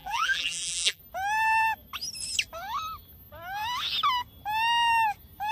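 A baby macaque calling over and over: about eight high coos and screeches in quick succession, some arching and some rising harshly. These are an infant's calls for its mother, used as a lure for wild monkeys.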